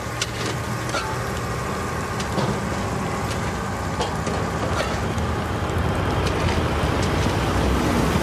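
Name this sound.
lorry engine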